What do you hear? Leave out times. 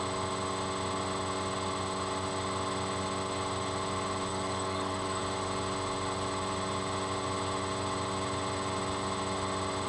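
Steady electrical hum made of several constant tones, with a thin high whine above it and no other sound.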